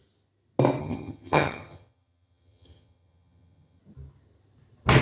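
Kitchen pots and dishes clattering: two clanks with a brief ring about a second in, half a second apart, then faint handling noises and a louder knock near the end.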